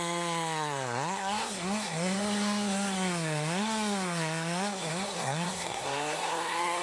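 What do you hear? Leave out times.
Ported Husqvarna 550 XP Mark II, a 50 cc two-stroke chainsaw, running at high revs while bucking firewood.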